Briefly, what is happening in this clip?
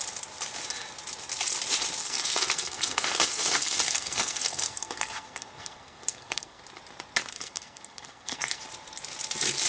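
Blu-ray packaging being handled close to the microphone, crinkling and rustling unevenly.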